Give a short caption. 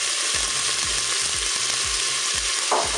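Frozen chopped onions sizzling in hot olive oil in a Cookeo multicooker pot: a loud, steady sizzle as they begin to fry.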